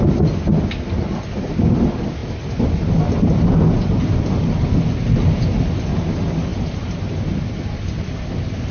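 Thunder cracking sharply about half a second in, then rumbling and dying away over several seconds, over steady summer rain.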